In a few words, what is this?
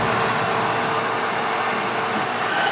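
baking sheet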